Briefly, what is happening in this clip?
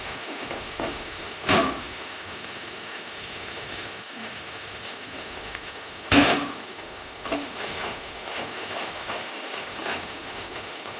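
Moong dal halwa frying in a nonstick pan and sizzling hard just after hot water has been added; the sizzle gradually eases as the water cooks off. A wooden spatula stirs through it, with a few sharp knocks against the pan.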